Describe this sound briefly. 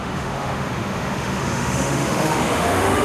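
Road traffic: vehicle engines running.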